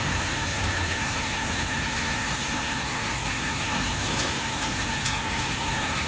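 Steady whir of the blower of a greenhouse geothermal (subterranean heating and cooling) air system, pushing air through buried pipes, with a low hum underneath that drops away about a second in.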